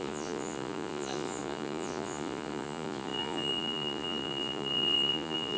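Metro-North M8 electric railcar heard from inside: a steady rumble as the train draws to a stop at a platform. About halfway through, a steady high-pitched tone starts and holds.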